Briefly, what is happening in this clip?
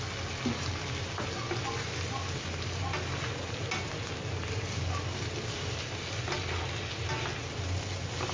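Tofu cubes with green chilli and onion sizzling in a nonstick frying pan while being tossed with two wooden spatulas, with scattered knocks and scrapes of the spatulas on the pan.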